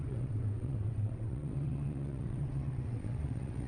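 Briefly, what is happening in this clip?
City street ambience: steady traffic noise from road vehicles, with passersby talking.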